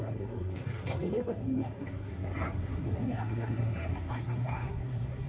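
Steady low rumble of a motor vehicle engine, with people talking over it.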